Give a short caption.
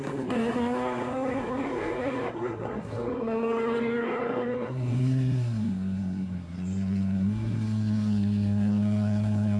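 Toy RC rock-crawler's electric motor and gearbox whining up close, the pitch sweeping up and down again and again as the car speeds up and slows.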